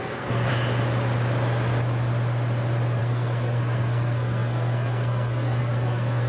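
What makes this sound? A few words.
machine hum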